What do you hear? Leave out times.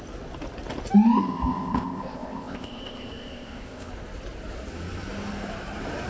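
Busy city-street crowd noise with people talking nearby and traffic underneath.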